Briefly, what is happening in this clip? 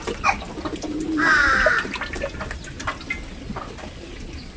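A cleaver chopping through a roasted bird on a wooden board.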